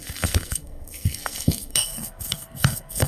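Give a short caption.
Boiled potatoes being mashed coarsely with a hand utensil in a glass bowl.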